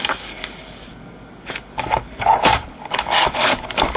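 Sliding paper trimmer cutting a sheet of card: light taps as the sheet is set against the rail, a sharp knock a little over halfway through, then the scrape of the cutting head run along the rail.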